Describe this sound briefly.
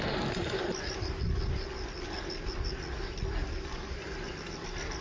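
Wind rumble and tyre noise from a mountain bike rolling along a paved road.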